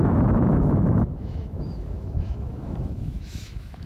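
Wind buffeting the microphone, loud and rushing for about the first second, then cutting off suddenly to a faint steady wind rush.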